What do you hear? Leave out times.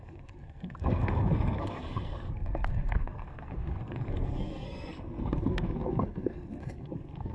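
A diver breathing underwater from a hookah regulator fed by a surface air compressor.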